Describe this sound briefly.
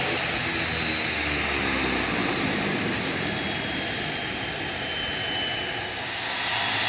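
ATR 72's twin Pratt & Whitney Canada PW100-series turboprops running at low taxi power: a steady propeller drone with a high turbine whine.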